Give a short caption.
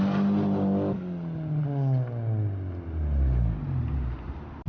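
Honda Civic EJ9 running through its freshly fitted custom exhaust as it drives past, revving up and easing off several times.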